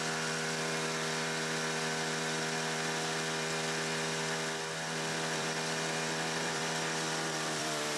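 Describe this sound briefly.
Suzuki DT9.9 twin-cylinder two-stroke outboard running at a steady high speed under load, pushing an aluminium boat.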